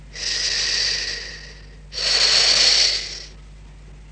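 A person taking deep breaths through a spirometer's mouthpiece and hose during a lung function test: two long breaths of a second or more each, the second louder.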